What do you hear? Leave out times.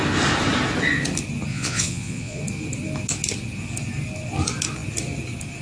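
Steel scissors snipping small pieces of leather: faint, sharp snips at an irregular pace, trimming the wrinkled excess off a folded leather edge.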